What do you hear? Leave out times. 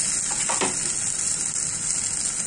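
Spoonfuls of carrot malpua batter sizzling in hot ghee in the wells of an appam pan.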